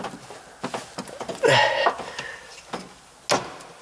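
A man's short groan of effort, falling in pitch, about halfway through. Around it are small clicks and knocks of hands working a hydraulic filter loose in a cramped engine bay, with one sharp click near the end.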